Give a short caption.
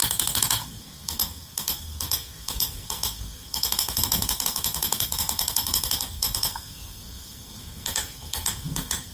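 Gaming mouse microswitches clicking, a Kailh GM switch in the left button against an Asus ROG switch in the right.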